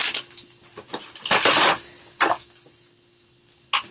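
Plastic zip-top bag of moon sand rustling in short bursts as it is handled and set down, about three bursts in the first two and a half seconds, the longest one about one and a half seconds in.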